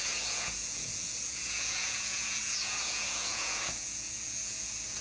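Upholstery extraction cleaner's vacuum hissing steadily through a handheld upholstery tool drawn over fabric cushions, its tone dulling and brightening a few times as the tool is worked across the couch.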